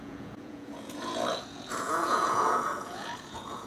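A person snoring: two long snores, the first about a second in and the second louder and longer.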